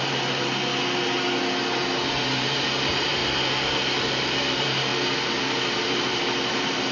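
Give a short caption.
Hoover Caddy Vac U5117 upright vacuum, with a 12-amp motor and 20-blade fan, running steadily as it is pushed over carpet.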